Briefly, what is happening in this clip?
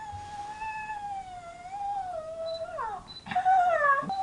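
A long, high-pitched, wavering whimpering whine: a person protesting with a closed-mouth "nnn" at a bitter herbal medicine.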